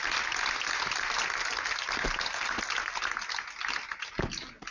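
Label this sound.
applause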